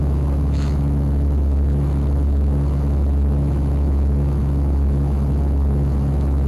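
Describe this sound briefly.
Cabin drone of an ATR 42-300's Pratt & Whitney PW120 turboprop engine and propeller in climb.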